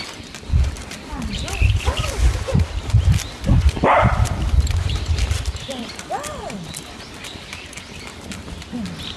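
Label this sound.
dog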